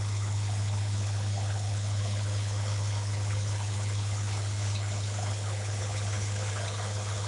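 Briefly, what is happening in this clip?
Recirculating water pump of a hydroponic deep water culture system running with a steady low hum.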